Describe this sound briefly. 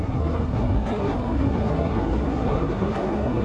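Seismic sonification: earthquake recordings of seven years of Sumatra seismicity sped up into audible sound, heard as a dense crackle of countless small clicks over a continuous rumble.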